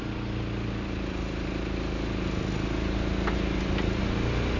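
Boat motor running steadily at speed, with a brief dip in pitch about four seconds in.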